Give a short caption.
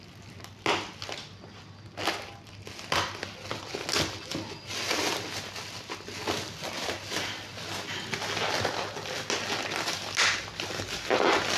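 Plastic mailing bag crinkling and rustling as a taped parcel is handled and cut open with scissors, with scattered clicks and knocks.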